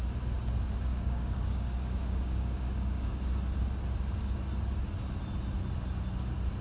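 Steady low rumble of engine and road noise heard from inside the cabin of a moving shuttle van.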